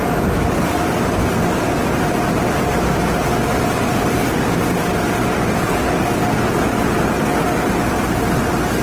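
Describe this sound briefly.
Sonny's tunnel car wash running: spinning cloth wrap and top brushes scrubbing a car amid water spray, a steady, unbroken wash of noise with a constant whine from the machinery.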